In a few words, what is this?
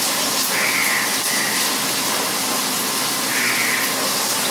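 birds in rain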